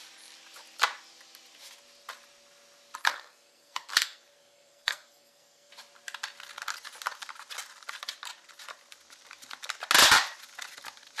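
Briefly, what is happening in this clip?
Hand tools working the wood strips of a cedar strip canoe hull: scraping and shaving strokes.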